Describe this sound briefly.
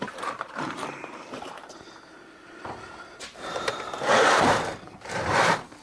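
Someone rummaging through small metal hardware, looking for washers.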